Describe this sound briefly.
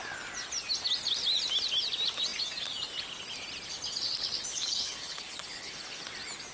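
Songbirds singing.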